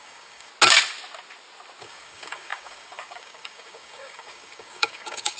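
A single air rifle shot about half a second in, sharp with a short ring after it. A quick run of sharp clicks follows near the end.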